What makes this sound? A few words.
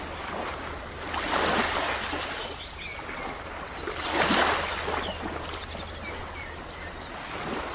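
ocean waves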